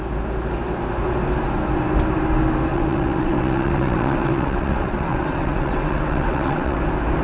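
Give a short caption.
Car driving on a city street, heard from inside the cabin: steady engine and tyre rumble.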